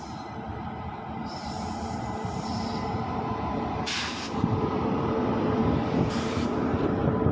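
Indian Railways WAP-7 electric locomotive and its LHB coaches rolling past close by: a rumble of wheels on rail that swells as the train draws level, with a short loud hiss about three and a half seconds in as the locomotive passes. Then the coaches run past with a steady tone over the rumble, and the sound eases off near the end.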